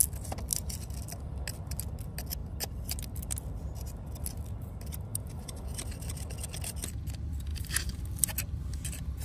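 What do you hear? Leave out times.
Metal oyster pick scraping, tapping and clicking against oyster shells on a rock as the oysters are pried open, with a steady low rumble underneath.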